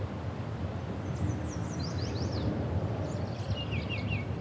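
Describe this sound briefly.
Songbirds calling from the bank trees in short, high chirps and quick trills, several times over a steady low background of outdoor noise.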